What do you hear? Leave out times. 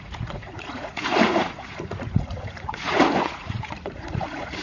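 Water being bailed from a shallow ditch with a plastic bucket.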